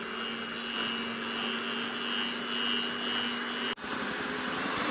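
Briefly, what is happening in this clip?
Electric hand mixer running at a steady speed, its twin beaters whisking eggs, oil and sugar in a stainless steel bowl until the sugar dissolves.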